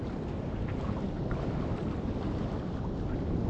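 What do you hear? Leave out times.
Wind buffeting the microphone over choppy sea water sloshing and splashing around a sea kayak, with surf breaking on rocks.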